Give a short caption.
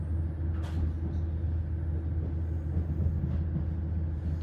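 KiHa 100 diesel railcar heard from inside the cabin while moving slowly: a steady low engine drone and running noise.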